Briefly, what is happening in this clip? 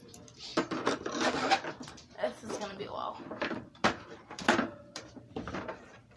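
Plastic toy wrestling ring being handled and fitted together: irregular clicks, knocks and clatters of the plastic posts and ring, coming in clusters with quieter gaps between. Indistinct low muttering runs along with the handling.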